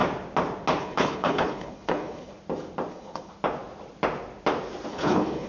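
Chalk on a blackboard while a word is written: about a dozen sharp taps and short scratches, then a longer scrape near the end as a curved line is drawn.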